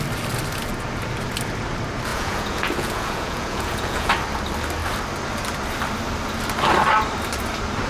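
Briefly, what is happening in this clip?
Steady low machine rumble from a loach-washing drum with a motorised agitator.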